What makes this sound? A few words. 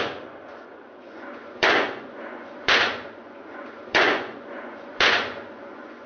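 blows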